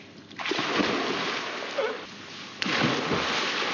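Two people jumping into a swimming pool one after the other: a big splash just under half a second in, water churning, then a second splash about two seconds later.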